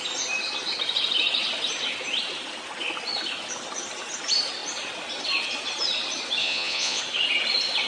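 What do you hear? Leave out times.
Many small birds chirping and calling in quick, busy spells over a steady hiss of flowing stream water.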